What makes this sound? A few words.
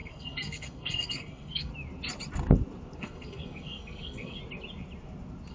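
wren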